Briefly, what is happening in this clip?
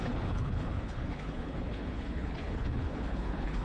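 City street ambience: a steady rumble of traffic, with scattered sharp clicks.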